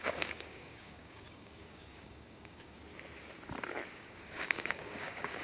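Steady high-pitched insect chirring, with a few footsteps crunching on dry leaf litter.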